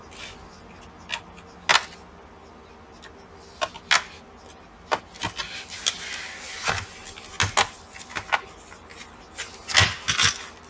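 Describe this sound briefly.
Plastic bottom cover of an Acer Aspire 7 laptop clicking and snapping as its clips are pried apart from the chassis by hand.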